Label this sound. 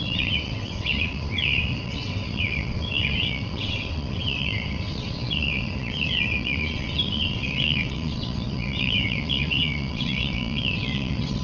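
chirping animals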